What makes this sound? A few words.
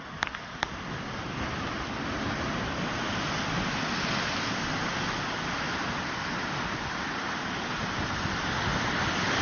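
ocean waves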